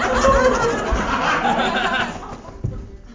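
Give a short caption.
Theatre audience laughing in two waves.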